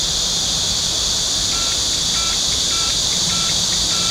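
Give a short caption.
Steady, high-pitched chorus of insects.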